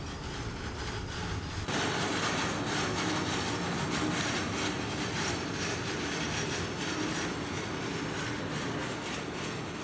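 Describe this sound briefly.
Double-stack intermodal well cars rolling past: a steady rumble and clatter of steel wheels on rail.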